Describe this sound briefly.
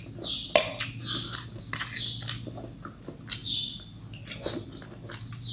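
A person eating instant noodles in broth close to the microphone: repeated slurps of noodle strands and wet chewing and mouth clicks, over a faint steady hum.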